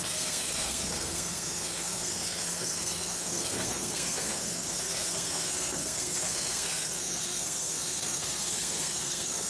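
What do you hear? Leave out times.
Oil bottle filling and capping line machinery running.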